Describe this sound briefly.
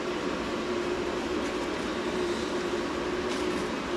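Steady mechanical drone with a constant low hum, and a few faint ticks of wires being handled late on.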